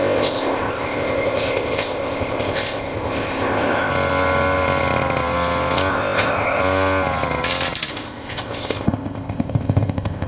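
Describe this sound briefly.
Two-stroke Stihl 3001 backpack brush cutter running at high revs while its large metal blade cuts tall grass, the engine note wavering slightly as it bites.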